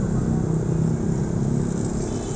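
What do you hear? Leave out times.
Street traffic.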